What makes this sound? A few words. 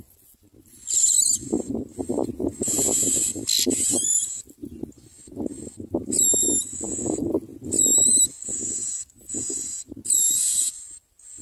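bird nestlings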